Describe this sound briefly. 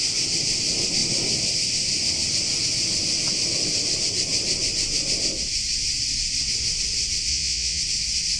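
A chorus of cicadas buzzing loudly and without a break: a continuous high-pitched shrill.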